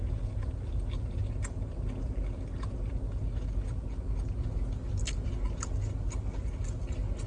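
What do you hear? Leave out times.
Close-up chewing of a mouthful of fried chicken sandwich: soft, scattered crunches and wet mouth clicks, a few sharper ones, over a low steady hum.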